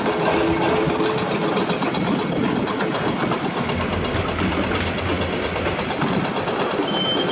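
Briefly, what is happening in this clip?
CAT 320D hydraulic excavator's diesel engine and hydraulics working under load as it digs limestone rubble and lifts a full bucket, with rock scraping and rattling.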